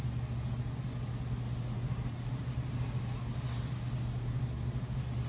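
A steady low drone with a faint hiss over it, unchanging throughout.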